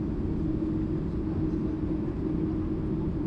Independence Place, Minsk, Belarus, air conditioning
air conditioning system of the underground supermarket